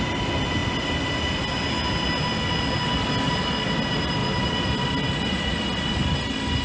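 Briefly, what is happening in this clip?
Northern Class 331 electric multiple unit running in along the platform: wheels rumbling on the rails.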